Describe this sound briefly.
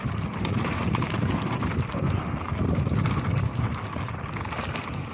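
Mountain bike riding fast down a dry dirt trail: continuous tyre and trail rumble with rattling and quick clicks and knocks from the bike and loose stones.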